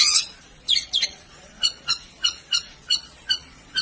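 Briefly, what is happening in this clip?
Long-tailed shrike (cendet) singing.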